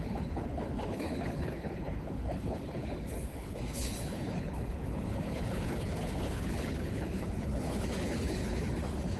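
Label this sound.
freight train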